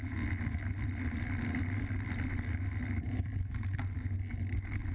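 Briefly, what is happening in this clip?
Steady low rumble of cyclocross tyres rolling over a dirt and gravel singletrack, with the bike's vibration carried into a GoPro clamped to the handlebar or saddle rails.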